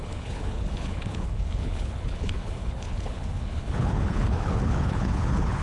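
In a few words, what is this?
wind noise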